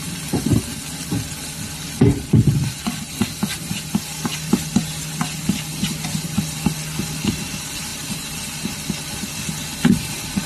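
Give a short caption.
Food sizzling softly in a skillet under a steady low hum, with a few scattered knocks.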